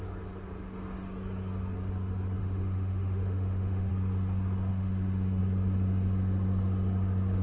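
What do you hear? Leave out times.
Propeller aircraft engines droning steadily inside the cabin of a skydiving jump plane, a low constant hum.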